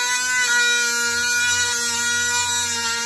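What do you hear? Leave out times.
Homemade mini drill, a small DC motor spinning a thin bit, whining steadily as it bores holes into wood.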